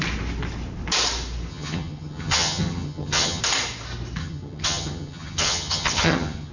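LED lightsaber blades swinging and striking in a fencing bout: a quick, irregular series of sharp swishes and clacks, about ten in all and echoing in a large hall, thinning out near the end.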